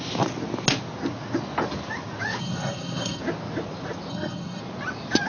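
Puppy whimpering in many short, high squeaks through the second half. One sharp click or knock, the loudest sound, comes about half a second in.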